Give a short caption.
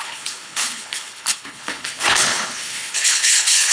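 Scattered knocks and thuds of objects and a rolled-up carpet being handled on a wooden stage floor.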